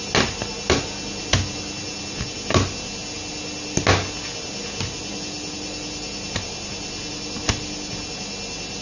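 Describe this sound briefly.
Fluffy homemade slime made of glue, Dixan detergent and shaving foam being pressed and kneaded by fingers in a plate, giving about a dozen sharp clicks and pops at irregular intervals.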